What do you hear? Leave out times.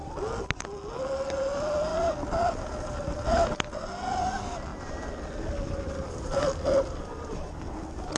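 Sur-Ron Light Bee X electric dirt bike riding along a dirt trail: its electric motor whines, rising and falling in pitch with the throttle, over rushing tyre and wind noise. A few sharp knocks come as the bike bounces over bumps.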